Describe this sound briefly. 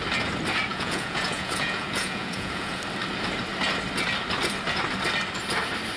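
A train of passenger coaches rolling past, its wheels clattering over the rail joints.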